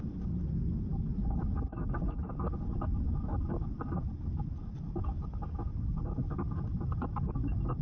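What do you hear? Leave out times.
Leafy vines rustling and crackling as they are pulled and broken out of a chain-link fence by hand, in many short irregular bursts.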